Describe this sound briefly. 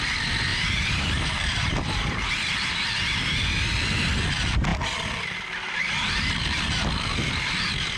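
Onboard sound of a Team Associated 1/10-scale electric off-road buggy racing: the motor and drivetrain whine rises and falls in pitch as the throttle goes on and off. Tyre rumble and hiss from the dirt run under it, with occasional sharp knocks.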